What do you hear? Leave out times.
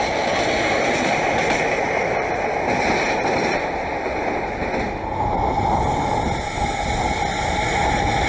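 JR Freight EF210 electric locomotive passing with two chiki flatcars loaded with rails.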